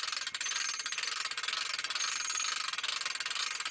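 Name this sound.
hoist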